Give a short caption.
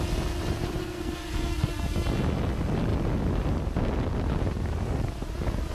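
Multirotor drone's motors and propellers whirring in flight, picked up by the onboard GoPro with heavy wind rush over the microphone.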